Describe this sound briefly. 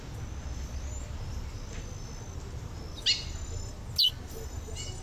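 Female curió (chestnut-bellied seed-finch) calling.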